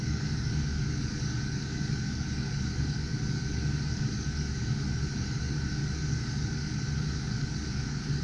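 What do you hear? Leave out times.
Steady whoosh of many computer cooling fans from GPU mining rigs, unchanging throughout, with a thin steady high tone over it.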